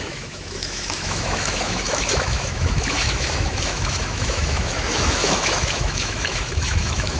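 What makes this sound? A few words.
water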